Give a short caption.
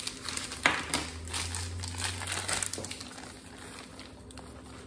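Plastic powdered-sugar bag crinkling and rustling as it is handled and tipped to pour into a measuring cup.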